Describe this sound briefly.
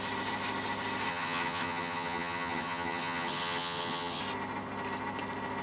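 Compressed air from a blow gun hissing into a flexible underground wiring conduit, driving a rag and pull rope through the pipe.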